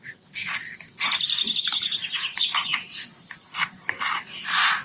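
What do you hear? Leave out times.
Metal dip pen nib scratching across watercolour paper in short, irregular strokes as lines and fur are inked.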